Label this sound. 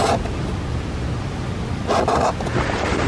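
marker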